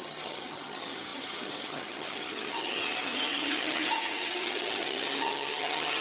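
Keihan 6000-series electric train pulling out of a station. From about three seconds in, its motor whine rises steadily in pitch as it accelerates, over a steady hiss.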